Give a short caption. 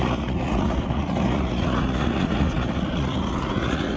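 Hand-held butane-propane canister blowtorch burning with a steady roar as its flame heats a black HDPE plastic patch being melted onto a cracked plastic canoe hull.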